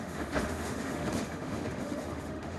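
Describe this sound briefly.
Tractor-mounted V-plow blade scraping packed snow and ice off a road surface with a continuous grinding, crackling noise, over the steady run of the tractor's engine.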